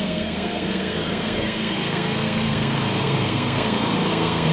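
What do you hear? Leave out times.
Foton dump truck's diesel engine idling steadily, growing gradually louder.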